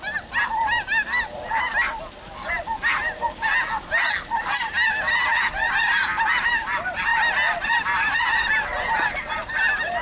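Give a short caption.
A huge flock of snow geese calling overhead: a dense, unbroken chorus of high-pitched honks, hundreds of birds at once.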